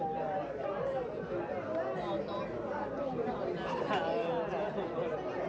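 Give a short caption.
Several people talking at once: continuous overlapping chatter of voices close to the microphone.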